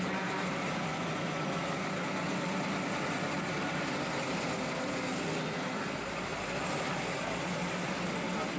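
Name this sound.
car engine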